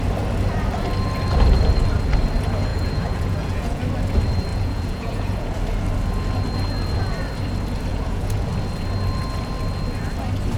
Linz, Taubenmarkt - street ambience /w sound installation
street ambience at Taubenmarkt Linz, trams, cars, people passing, a fountain, a sound installation
(Sony PCM D50, Primo EM172)